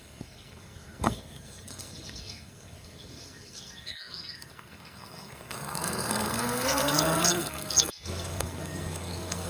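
Birds chirping over faint open-air ambience, then, about five and a half seconds in, a TVS XL Super moped starting up: its motor rises in pitch and then runs with a steady low hum.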